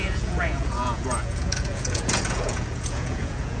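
Busy store's background sound: faint talk of other people in the first second or so over a steady low hum, with a few light clicks.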